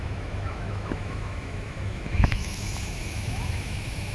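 A sharp knock about two seconds in, then a steady hiss that carries on unbroken.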